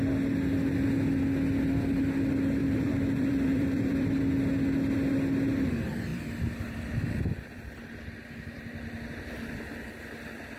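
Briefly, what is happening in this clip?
Flatbed delivery truck's engine running steadily at raised speed with a constant hum.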